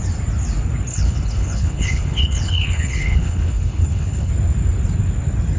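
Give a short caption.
Evening outdoor ambience: a low steady rumble of distant background noise under a constant high-pitched insect drone.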